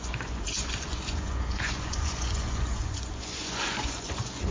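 Boiled potatoes being squeezed and mashed by hand in a plastic bowl: faint, soft squelching with a few light clicks, over a low hum.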